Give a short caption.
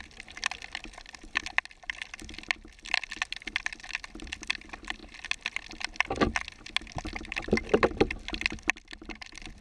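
Underwater ambience over a shallow, weed-covered rocky reef: a dense, continuous crackle of small clicks and pops.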